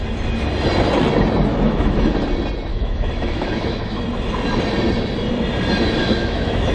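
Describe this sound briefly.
Freight train cars rolling past on steel rail, a steady loud rumble of wheels that swells and eases.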